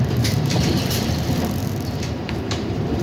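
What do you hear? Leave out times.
City bus running, heard from inside the cabin near the front.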